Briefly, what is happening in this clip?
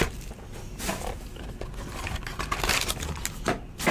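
Crinkling and tearing of a 2016 Infinity Football foil card pack as the box is opened and the pack ripped open by hand, with several sharp crackles.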